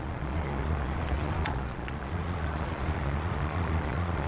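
Steady low outdoor background rumble, with a single sharp click a little under one and a half seconds in.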